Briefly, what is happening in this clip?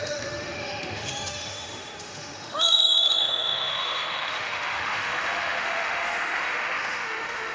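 Live basketball play in a large gym: a ball dribbling on the hardwood court while players and coaches shout.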